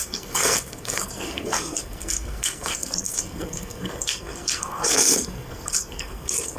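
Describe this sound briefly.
Close-up eating sounds of a person slurping spicy saucy instant noodles: wet mouth clicks and smacks of chewing throughout.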